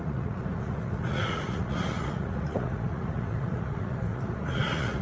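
A man gulping down a drink from a carton with his head tipped back, drawing two short, noisy breaths through the nose, about a second in and again near the end, over a steady low hum.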